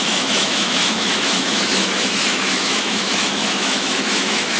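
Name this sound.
chalkboard eraser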